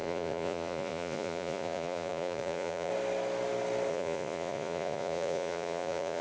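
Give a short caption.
Stihl backpack leaf blower engine running at steady high throttle.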